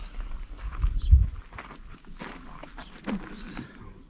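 Footsteps on gravel with scattered light clicks and knocks, and a dull thump a little over a second in.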